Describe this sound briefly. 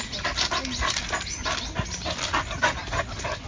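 An excited dog panting hard and whining now and then as it jumps up against a tree trunk, with short scrabbling sounds of its claws on the bark.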